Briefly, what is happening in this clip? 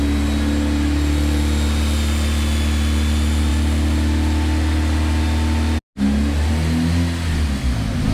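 Turbocharged Nissan SR20DET four-cylinder engine running under load on a chassis dyno. After a brief break in the sound, the engine revs climb in two rising sweeps during a dyno pull.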